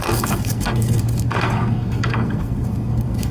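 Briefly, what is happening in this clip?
Scissors snipping along the edge of a book-jacket cover, and the cover crinkling as it is handled: a handful of short, sharp sounds spread out over a steady low hum.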